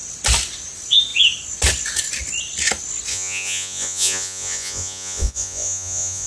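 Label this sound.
chopping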